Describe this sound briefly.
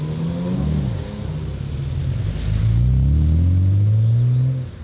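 Sports car engines accelerating and revving.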